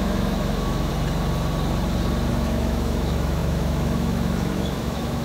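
A steady low mechanical hum and rumble, easing off slightly near the end.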